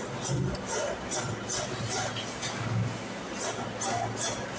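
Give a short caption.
Scissors cutting through fabric in a straight line.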